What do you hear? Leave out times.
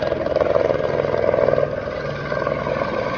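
Light helicopter flying overhead: a steady rotor chop over the engine and turbine whine.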